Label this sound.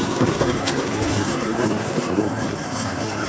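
firework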